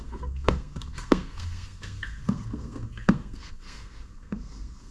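Handling noise: light, irregular taps and knocks, about ten in five seconds, with a low hum that stops under a second in.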